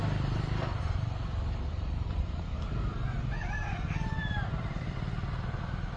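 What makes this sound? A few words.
rooster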